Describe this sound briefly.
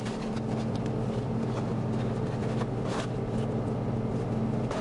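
A truck's diesel engine running steadily, heard from inside the cab, with a few light knocks and rattles.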